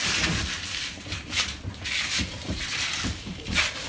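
Two men grunting and breathing hard as they strain against a large cardboard box stuck in a doorway, with the cardboard rubbing and scraping as they push.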